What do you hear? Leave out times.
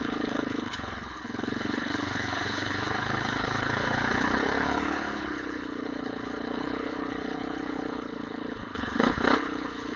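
ATV engine running under changing throttle, its pitch rising and falling as it revs and eases off. Clatter and knocks from the machine jolting over the rough trail.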